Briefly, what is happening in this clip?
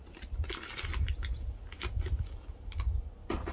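Plastic snack bag of dried shredded squid crinkling and rustling in quick, irregular clicks as a strip of squid is pulled out of it.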